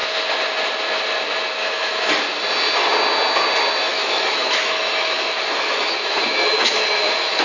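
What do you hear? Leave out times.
Four-cavity extrusion blow moulding machine running: a loud, steady mechanical drone with a thin high tone.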